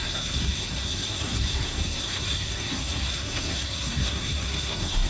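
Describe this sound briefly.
Miele Supertronic front-loading washing machine mid-wash: the drum turning and wet laundry sloshing and splashing in the water, with a steady low hum and an occasional soft thump.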